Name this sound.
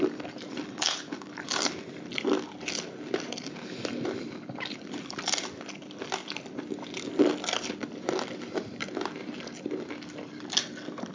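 eating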